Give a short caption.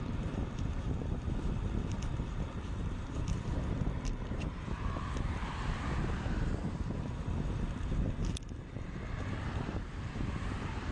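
Steady wind rumble on the microphone of a camera riding along on a bicycle over an asphalt path, mixed with tyre noise and traffic on the road alongside.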